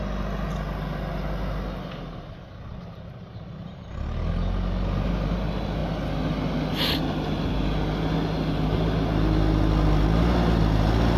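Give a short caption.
Diesel engines of a JCB backhoe loader and a farm tractor running steadily as soil is loaded.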